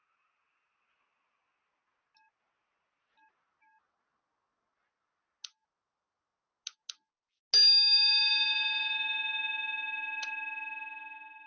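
A bell struck once, ringing with several clear overtones and dying away over about four seconds, preceded by a few faint sharp clicks.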